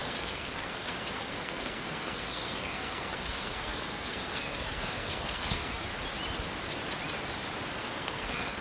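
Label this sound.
bird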